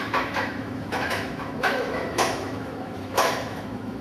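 E-bike conversion kit's lithium-ion battery pack being handled and seated on its rear-rack mount: about six sharp clicks and knocks of the case against the metal rack, spaced irregularly.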